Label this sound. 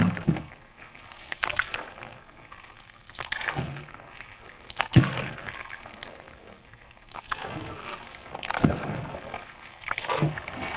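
paddle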